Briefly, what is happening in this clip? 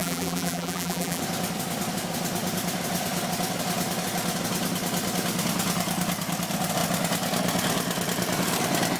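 Snapper riding mower's 8 HP engine being pull-started cold: a couple of short pulls.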